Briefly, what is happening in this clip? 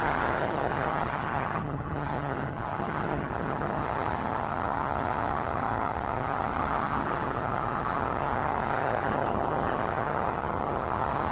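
Steady road traffic of lorries and cars passing on a dual carriageway.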